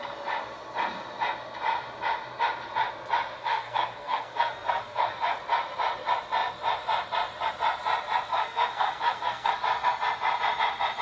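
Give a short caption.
Sound-equipped model of a D&RGW L-131 2-8-8-2 steam locomotive chuffing as it pulls away with a passenger train.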